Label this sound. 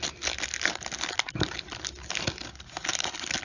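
card pack wrapper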